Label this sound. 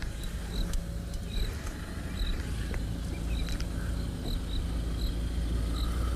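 chirping animal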